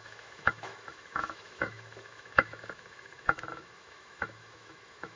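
Astro-Physics Mach2 German equatorial mount slewing at its 900 speed setting, its motors giving a faint steady hum. The dangling keypad cord slaps against the tripod leg in sharp taps, about one every three-quarters of a second, louder than the hum.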